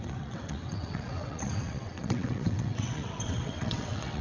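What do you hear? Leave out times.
Several basketballs bouncing on a hardwood gym floor during warm-up, with short high sneaker squeaks and a murmur of voices, all echoing in a large gym.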